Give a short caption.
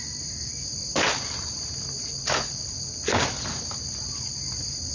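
Steady high-pitched insect drone.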